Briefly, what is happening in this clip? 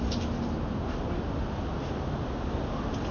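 A steady low rumble of outdoor background noise with a couple of faint clicks.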